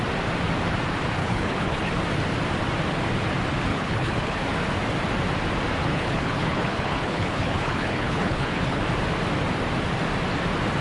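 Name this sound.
water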